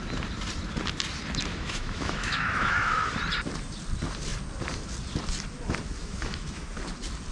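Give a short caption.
Footsteps of a person walking on stone and gravel paving, a series of short steps over outdoor background noise.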